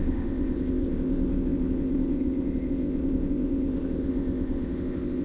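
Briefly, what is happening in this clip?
Motorcycle engine running under the rider at low speed. Its pitch dips and comes back up several times with the throttle.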